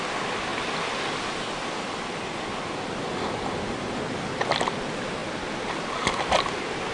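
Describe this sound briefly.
Sea surf washing steadily, an even rushing sound, with a few short, sharper sounds scattered through it.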